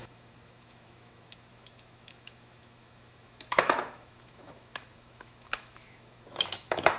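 Light metal clicks and clinks of tools being handled, as a socket is fitted onto a cordless impact wrench. There is a short cluster of clattering about three and a half seconds in and another near the end, with quiet between them.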